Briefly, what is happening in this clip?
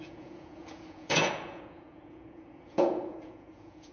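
Hand tools and engine parts knocking and clanking against a JCB engine as it is worked on by hand during a top overhaul.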